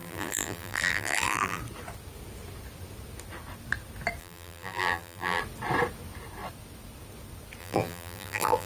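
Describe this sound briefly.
A can of thick Japanese corn soup being handled, opened and poured into a glass: scattered clicks and knocks.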